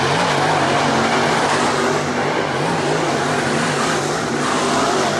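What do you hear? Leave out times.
Dirt late model race cars running laps on a dirt oval, their engines swelling and fading as they pass.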